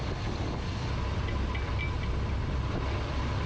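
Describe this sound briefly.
Old Chevrolet pickup's engine running steadily just after being brought back to life, loud and close.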